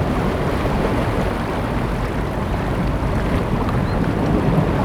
Jizatay, Ponso no Tao - Small pier
Small pier, Traditional Aboriginal tribal marina, Sound of the waves
Zoom H2n MS +XY